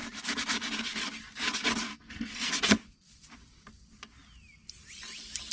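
A stiff brush scrubbing the inside of a plastic chicken waterer in quick strokes, ending in a sharp knock about three seconds in. Near the end a garden hose starts running water into the waterer with a steady hiss.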